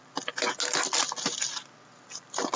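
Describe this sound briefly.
Hands opening a sealed trading-card box and handling the cards inside: irregular bursts of crinkling wrap and cardboard with sharp clicks, coming in clusters with short pauses between.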